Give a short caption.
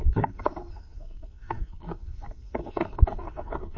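Irregular clicks, scrapes and knocks of a plastic OBD2 Bluetooth dongle being fumbled against the diagnostic port and the dashboard trim while it is fitted into the connector.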